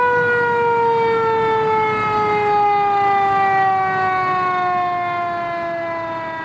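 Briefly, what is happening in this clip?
A fire engine siren winding down.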